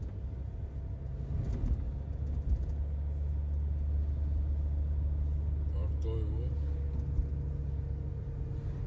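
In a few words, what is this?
car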